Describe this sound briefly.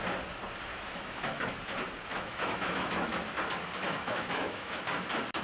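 Rain falling on the roof overhead, heard from inside a small hunting shack: a steady, dense patter of many separate drops.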